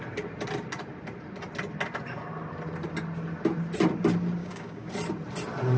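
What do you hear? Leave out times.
Clicks, taps and light scraping of a screwdriver working on a plastic tail-light housing and its circuit board.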